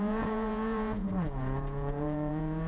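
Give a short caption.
Rally car engine heard from inside the cabin, pulling hard under acceleration.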